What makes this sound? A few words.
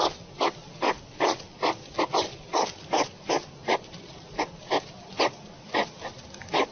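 hedgehog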